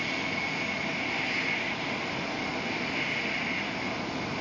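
Steady rushing cabin noise of a Shinkansen bullet train running at speed, heard from inside the passenger car, with a faint high whine running through it.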